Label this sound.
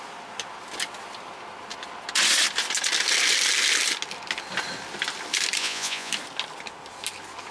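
rustling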